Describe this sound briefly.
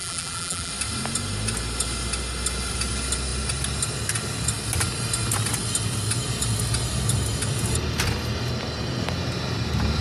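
Low road rumble of a car heard from inside the cabin while driving.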